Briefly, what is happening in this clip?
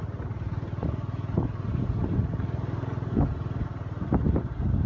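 Small motorcycle engine running at low speed, with a steady low hum and a few thumps, typical of riding over a rough dirt road.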